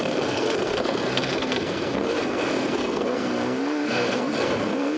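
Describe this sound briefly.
KTM two-stroke enduro motorcycle engine, close up, revving up and down over and over as the rider works the throttle along a dirt trail.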